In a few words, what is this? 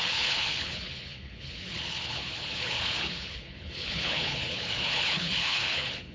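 water spray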